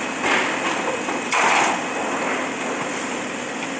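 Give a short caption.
Factory workshop noise: a steady machine hum, with scattered knocks and clatter from stainless-steel water-heater tank casings being handled.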